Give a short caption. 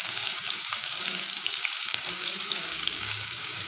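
Diced red onion sizzling in hot oil in a frying pan with green chillies, with small crackles throughout.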